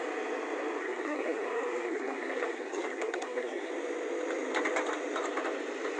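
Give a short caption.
JCB JS140 tracked excavator's diesel engine and hydraulics running steadily under digging load, with a few short, louder bursts.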